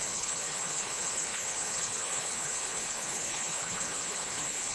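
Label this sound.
hiss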